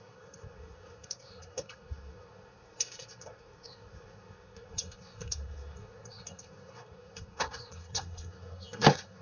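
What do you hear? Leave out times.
Flexible PVC conduit being handled and cut with a hand cutter.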